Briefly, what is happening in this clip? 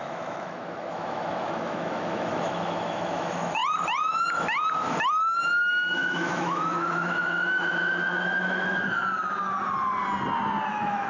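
Sirens of a responding fire engine and ambulance.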